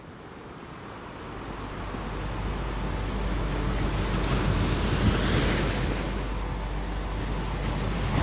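Ocean surf: waves washing and breaking, fading in from silence and swelling about four and a half to five and a half seconds in and again near the end, over a steady low rumble.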